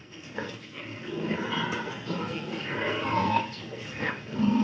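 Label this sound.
pig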